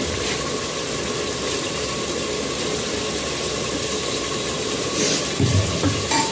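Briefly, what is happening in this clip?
Ground-spice masala sizzling steadily in hot oil in a pressure cooker.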